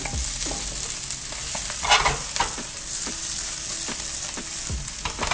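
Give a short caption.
Scallions and ginger sizzling in hot oil in a nonstick wok while a wooden spatula stirs them, with scattered taps and scrapes against the pan.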